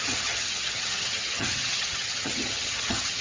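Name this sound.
frying food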